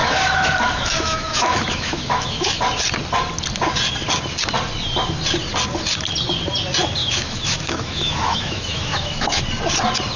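Chickens clucking, with one drawn-out call about half a second to a second in.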